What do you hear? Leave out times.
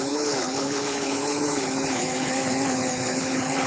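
Two-stroke engine of a 25 cc gas string trimmer with an edger attachment, running at high revs while cutting along a curb.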